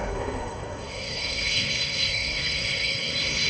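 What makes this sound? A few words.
frogs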